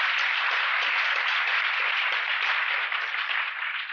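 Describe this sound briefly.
Audience applauding.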